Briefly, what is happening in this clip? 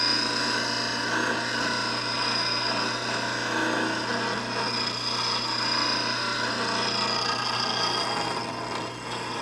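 8-inch bench grinder wheel grinding the bevel of a steel bowl gouge held in a sharpening jig.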